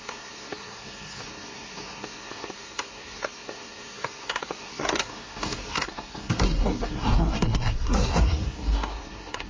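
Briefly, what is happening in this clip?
Old lift without inner doors in operation: scattered light clicks.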